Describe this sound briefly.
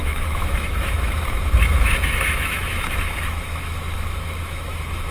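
Yamaha XJ600 Diversion's air-cooled inline-four running at a steady cruise on a dirt road, heard as a muffled, steady low rumble mixed with wind buffeting on the camera microphone.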